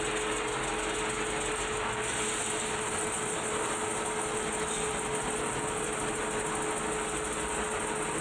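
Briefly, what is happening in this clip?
Metal-spinning lathe running at speed while a large sheet-metal disc is worked with a long lever tool. It makes a steady, loud machine drone with a held hum over a dense rushing noise.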